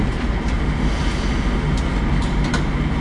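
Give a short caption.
Interior running noise of a Moscow metro 81-765/766/767 train coming to a stop at a station: a steady rumble of wheels and car body.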